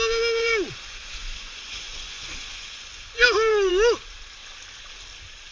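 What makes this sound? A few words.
human voice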